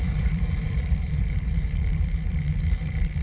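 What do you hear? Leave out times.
Wind buffeting the microphone of a moving action camera, a steady low rumble.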